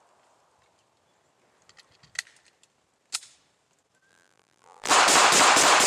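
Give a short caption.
Gunshots: a single shot.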